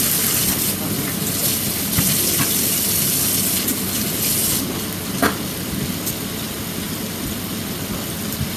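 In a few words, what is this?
hiss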